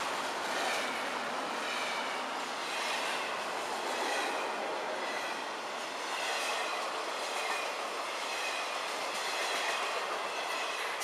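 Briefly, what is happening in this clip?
Loud, steady rumble and rattle of a Florida East Coast freight train's intermodal cars rolling past.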